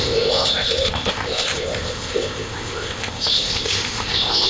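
Birds chirping, with a pigeon cooing in short, repeated low notes that fade after about a second. Light clicks and scuffs come from puppies playing on a tiled floor.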